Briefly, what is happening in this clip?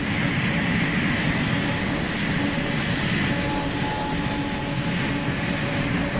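Cessna A-37 Dragonfly's twin General Electric J85 turbojets running as the jet taxis: a steady high whine over a rushing noise.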